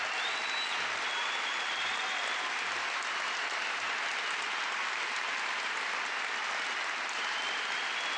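Audience applauding steadily and continuously.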